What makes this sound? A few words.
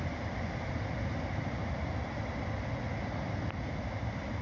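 mudflow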